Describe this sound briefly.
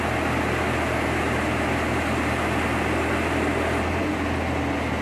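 SANY truck crane's diesel engine running steadily with a low, even hum.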